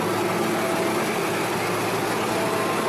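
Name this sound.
diesel locomotive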